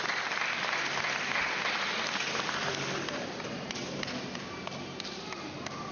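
Audience applause that dies away about four seconds in, leaving a few scattered claps.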